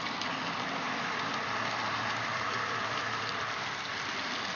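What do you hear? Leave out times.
N gauge model high-speed train running along the track and passing close by, giving a steady, even rattle of wheels on rail with its motor.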